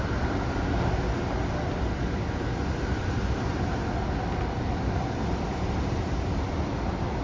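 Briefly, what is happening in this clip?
Adtranz-CAF electric multiple unit under way: steady rumble of the running train with a high electric whine from the traction equipment.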